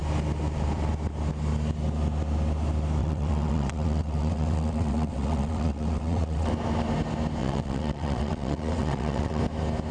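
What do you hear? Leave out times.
Cessna 172 Skyhawk's piston engine and propeller droning steadily in cruise, heard inside the cabin.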